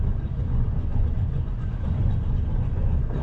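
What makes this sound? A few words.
outboard motor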